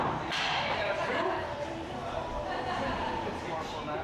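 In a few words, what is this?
throwing axe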